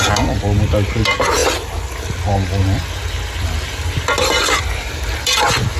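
Metal spoon stirring and scraping pork intestines around a metal pot, in four separate scraping strokes, while the meat and sauce fry with a steady sizzle.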